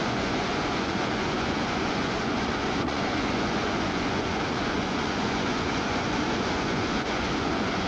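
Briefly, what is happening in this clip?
Blackwater Falls in flood: a steady, even rush of high water pouring over the falls.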